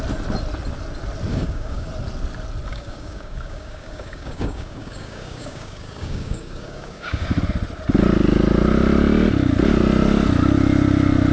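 Off-road motorcycle engine running, with a few sharp knocks. About eight seconds in it becomes much louder and holds steady.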